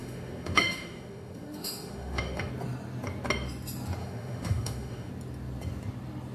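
Metal flour sieve and wire whisk clinking and scraping against a glass mixing bowl while flour is sifted. A sharp clink comes about half a second in, followed by several lighter taps and scrapes.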